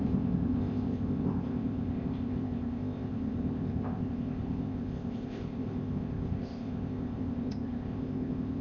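Steady motor hum of a running kitchen appliance, one low tone held constant throughout, with a faint sharp click near the end.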